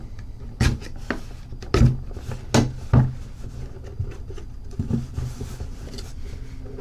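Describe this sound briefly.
Hands opening and handling a cardboard trading-card box: scattered taps, knocks and rustling.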